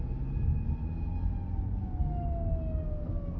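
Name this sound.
cat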